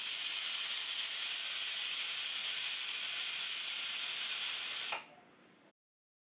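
Stovetop pressure cooker venting steam in a steady hiss that starts suddenly and cuts off about four and a half seconds in. This is one of the cooker's 'whistles', the pressure releases that mark the cooking time for the peas.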